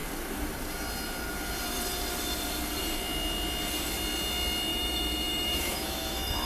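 Stainless-steel commercial carrot juice extractor running steadily as a carrot is pressed down its feed chute, a continuous motor hum with a thin high whine that grows clearer about halfway through.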